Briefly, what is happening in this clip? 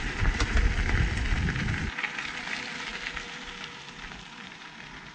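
E-bike tyres rolling over a loose gravel track, a steady crackling crunch with a low rumble.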